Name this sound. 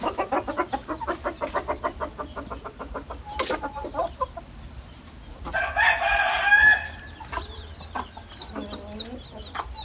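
rooster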